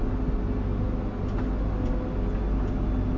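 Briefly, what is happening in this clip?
Combine harvester running steadily, an even machine drone with a constant hum.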